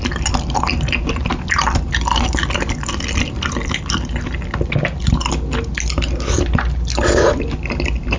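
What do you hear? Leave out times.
Close-miked chewing of spicy chicken feet in red sauce.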